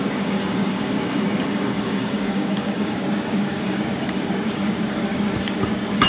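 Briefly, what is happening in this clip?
Steady, dense metalworking clatter in a metal-bangle workshop.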